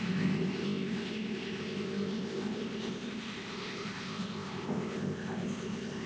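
Several 85cc flat-track motorcycles racing together at high revs, their overlapping engine notes wavering in pitch as the riders work the throttle.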